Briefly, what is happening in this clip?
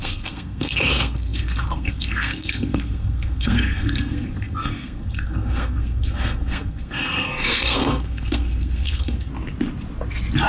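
A man eating cup ramen noodles with chopsticks: close-up chewing with repeated slurps.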